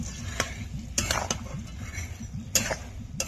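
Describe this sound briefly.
A spoon stirring fried bundia (boondi) through thick sugar syrup in a cooking pan, knocking and scraping against the pan in irregular clinks, over a low steady rumble.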